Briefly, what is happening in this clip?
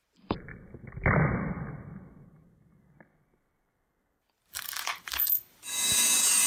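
A few sharp snaps and a crunch as glass shards are stamped on underfoot.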